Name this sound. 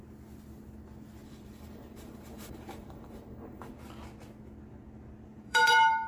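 glass bowl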